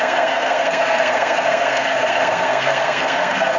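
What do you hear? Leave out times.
Nissan four-cylinder twin-cam 16-valve engine idling rough and shaking, misfiring so badly that it runs on about two cylinders. The number two spark plug wire is pulled for a cylinder kill test, and the engine note stays steady.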